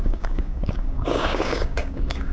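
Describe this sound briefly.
Close-miked ASMR eating sounds: biting and chewing ice cream, with many sharp crisp clicks and crunches.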